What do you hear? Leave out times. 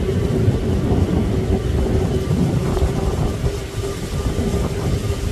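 Distant Boeing 737 MAX 8 jet engines (CFM LEAP-1B) running with a steady hum over an uneven low rumble.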